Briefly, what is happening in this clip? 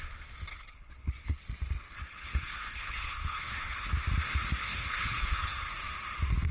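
Skis sliding and scraping over packed snow during a downhill run, with low thumps of wind buffeting the camera microphone.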